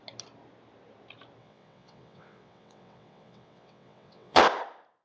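A single loud gunshot about four and a half seconds in, after a few light clicks; the sound cuts off abruptly about half a second later.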